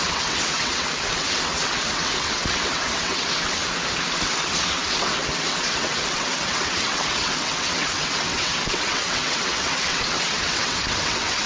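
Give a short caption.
Steady hiss of rain falling.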